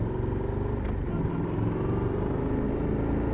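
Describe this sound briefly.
Yamaha MT-07's parallel-twin engine and exhaust running while riding, the pitch climbing and dropping back as the bike accelerates and slows. Four short sharp cracks stand out along the way.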